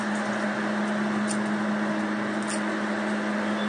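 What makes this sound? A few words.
kitchen knife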